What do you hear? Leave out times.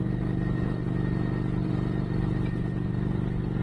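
Cruiser motorcycle engine running at a steady cruising speed on the road.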